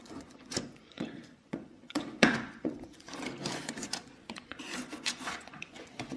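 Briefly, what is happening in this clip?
Cardboard packaging being handled and opened: irregular knocks, rubs and scrapes.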